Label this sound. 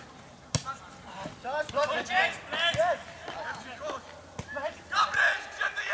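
football match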